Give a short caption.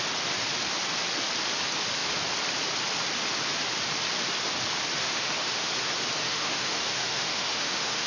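Shallow stream cascading over sloping rock slabs: a steady rushing and splashing of water.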